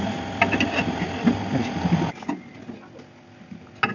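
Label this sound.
ladle and pot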